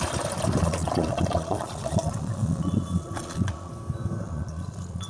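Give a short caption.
Fermented fruit juice poured from a plastic bucket through a plastic funnel into a plastic gallon jug, splashing and gurgling.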